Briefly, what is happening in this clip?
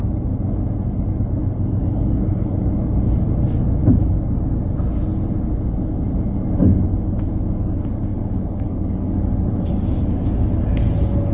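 Steady low rumble of street traffic, with a few short knocks.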